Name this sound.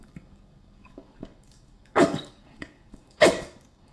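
squeeze bottle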